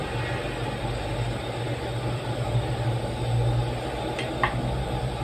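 Steady low rumble and hiss of a pan of coconut-milk soup heating on a stove burner, with a couple of light clicks about four and a half seconds in.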